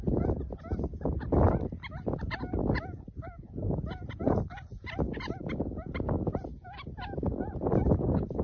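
Meerkat pups chirping: many short, high calls that bend up and down in pitch, coming quickly one after another, over a low rumble.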